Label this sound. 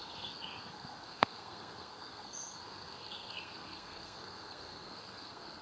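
insects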